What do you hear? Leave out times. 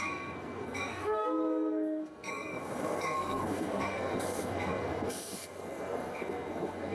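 NJ Transit push-pull commuter train's horn on the leading cab car sounding four blasts, each a chord of several tones, the first two longer and the last two shorter.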